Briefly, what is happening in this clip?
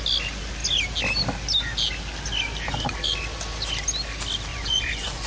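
Many short bird chirps and tweets, quick and scattered throughout, over a steady low hum.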